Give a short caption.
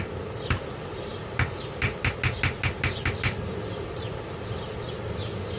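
Small plastic pot of sequins tapped and shaken to tip the sequins out onto a card. A few scattered light clicks.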